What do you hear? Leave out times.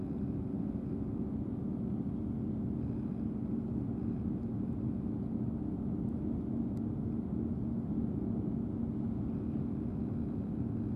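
A steady low mechanical drone with a few held pitches, an engine running at a constant speed, unchanging throughout, with a couple of faint ticks.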